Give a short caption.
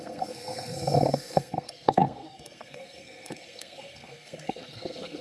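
Scuba diver breathing through a regulator underwater: a short hiss on each inhale.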